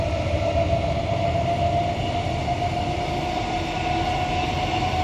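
Interior of a Queensland Rail electric multiple unit carriage running at speed between stations: a steady low rumble and running noise, with a clear whine that climbs slowly in pitch as the train picks up speed.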